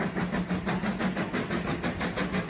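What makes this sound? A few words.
steam locomotive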